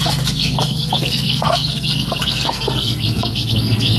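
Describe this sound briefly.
A flock of young chicks cheeping continuously while they peck at feed.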